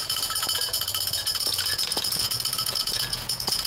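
A dense chorus of forest insects buzzing, a steady high-pitched drone broken into very rapid, even pulses.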